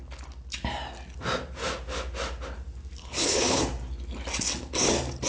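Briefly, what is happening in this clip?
Close-up eating sounds.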